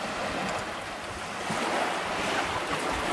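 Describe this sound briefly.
Small waves washing up onto a sandy beach and drawing back.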